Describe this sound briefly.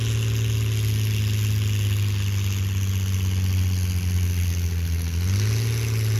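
Antique tractor engine working hard under the load of a pulling sled.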